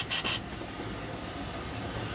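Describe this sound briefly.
LSWR T9 4-4-0 steam locomotive running, heard on its footplate.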